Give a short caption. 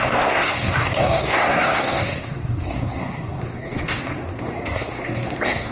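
Pool water splashing and sloshing as a swimmer surges to the edge and climbs out.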